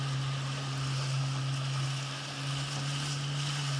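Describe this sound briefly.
Jet ski engine running at a steady throttle while under way, a constant hum over the hiss of water spray off the hull.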